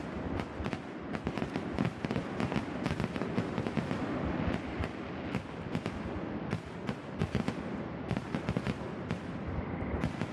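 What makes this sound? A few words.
fireworks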